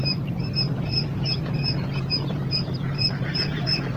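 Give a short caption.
Quail chicks peeping.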